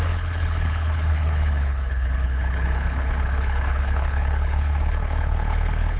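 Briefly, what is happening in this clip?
Onboard sound of a racing kart's engine running hard, its note rising and falling as it speeds up on straights and slows for corners, with a steady rushing noise over it.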